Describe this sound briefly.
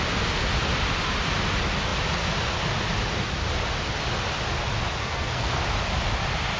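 Steinsdalsfossen waterfall, a high cascade pounding onto rocks, giving a steady, full rushing roar with a deep rumble underneath. Some wind on the microphone mixes into the low end.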